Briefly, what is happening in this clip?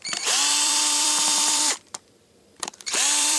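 Cordless drill driving out the Phillips screws of a drill case in repeated short runs.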